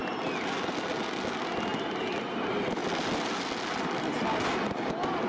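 Many New Year's Eve fireworks and firecrackers going off at once: a dense, unbroken crackle of overlapping bangs.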